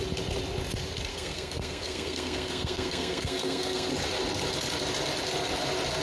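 Hornby LNER J15 model steam locomotive running on OO track with a steady electric-motor hum, with a few sharp clicks in the first half, getting slightly louder toward the end as it approaches.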